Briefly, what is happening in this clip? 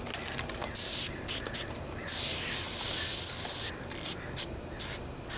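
Aerosol spray-paint can hissing in repeated bursts as graffiti is painted.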